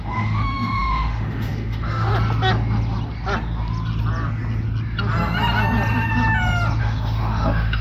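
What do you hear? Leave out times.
A flock of Indian peafowl making many short, overlapping calls and clucks, some falling in pitch, over a steady low hum.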